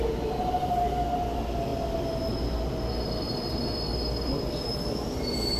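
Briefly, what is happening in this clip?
Electric commuter train pulling into the platform and braking to a stop: a whine glides down in pitch as it slows, over a steady low rumble.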